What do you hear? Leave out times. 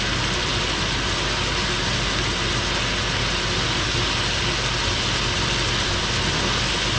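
Kitchen range hood vent fan running steadily, a constant whoosh with a low hum underneath. Swiss chard stems bubble in a skillet on the stove below.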